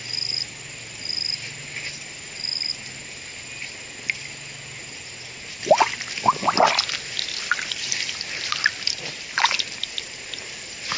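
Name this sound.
water splashing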